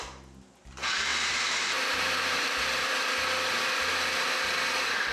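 Food processor running, pureeing soaked French bread and water into a paste. The motor starts about half a second in, runs at a steady level, and begins to wind down near the end.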